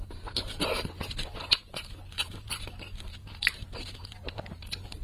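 Close-miked eating sounds: biting into and chewing a soft piece of sauce-coated meat, with many short wet smacks and clicks of the mouth over a steady low hum.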